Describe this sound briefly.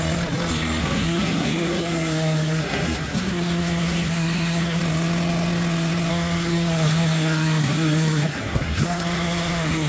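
Gas-powered two-stroke cut-off saw running at high revs, its blade cutting through the steel casing of a water heater tank.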